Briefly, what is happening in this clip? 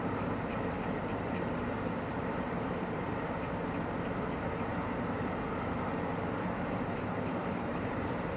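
Steady machine hum running throughout with several constant tones, at a level as loud as the talking, like a motor-driven blower or fan running in the grooming room.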